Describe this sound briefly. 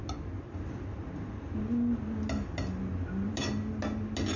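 Stainless steel ladle clinking and scraping against a steel pot and a ceramic plate while sauce is served, in scattered knocks and clinks, a few of them sharp and loud.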